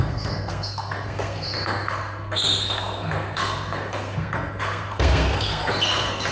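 Table tennis balls clicking off bats and tables in quick, irregular succession, over a steady low hum. A heavier dull thump comes about five seconds in.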